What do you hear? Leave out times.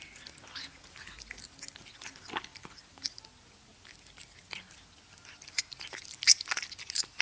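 A cat chewing and licking a strip of raw meat held on chopsticks.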